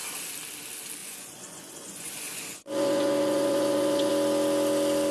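Marinated chicken pieces sizzling as they fry in hot oil in a nonstick wok. From about two and a half seconds in, a steady hum with several fixed tones sounds under the sizzle.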